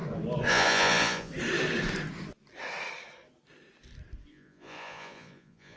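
A person's breathing close to the microphone, a breath about every second or so, growing fainter.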